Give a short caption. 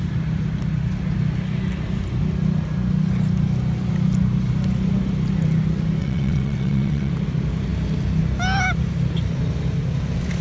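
Steady low rumble throughout.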